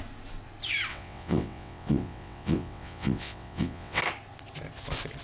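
A short falling squeak, then a run of sharp knocks, roughly two a second, starting about a second in.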